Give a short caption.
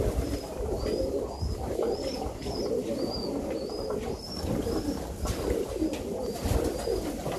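A flock of Alföldi-Körösi tumbler pigeons cooing over one another, a low steady warble of many birds at once.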